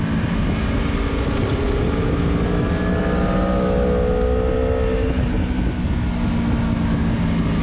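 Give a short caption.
Aprilia Tuono V4 Factory's V4 engine heard onboard, revving hard and climbing in pitch, with a sudden drop at each upshift.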